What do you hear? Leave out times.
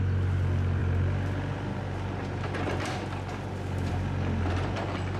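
Doosan DX55W wheeled excavator's diesel engine running steadily under load as it digs and loads soil.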